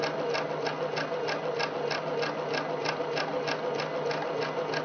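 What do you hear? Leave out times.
Sewing machine running steadily during free-motion quilting, the needle stitching in a rapid, even rhythm.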